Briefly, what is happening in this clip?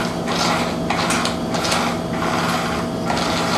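Battery-powered cat toy running under its fabric cover.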